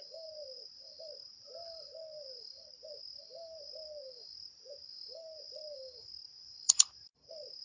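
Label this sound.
cat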